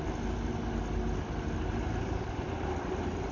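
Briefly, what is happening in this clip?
A Cat 312B hydraulic excavator's diesel engine runs steadily as it digs and loads a dump truck, with a few short sharp knocks from the bucket and soil.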